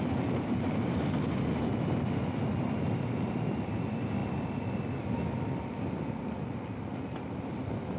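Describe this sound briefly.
Honda Pan European ST1300 touring motorcycle riding at road speed: wind rushing over the microphone with the engine running steadily underneath, slowly getting quieter.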